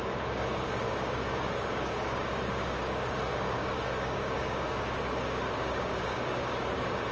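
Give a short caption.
Cessna 152's four-cylinder Lycoming engine and propeller droning steadily in cruise flight, heard inside the cockpit.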